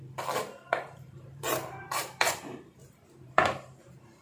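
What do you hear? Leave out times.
Cut mango pieces being added to a bowl of fruit: a series of short, irregular knocks and scrapes against a wooden board and dish.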